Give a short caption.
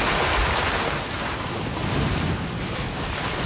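Black natrocarbonatite lava churning and spattering from a small vent.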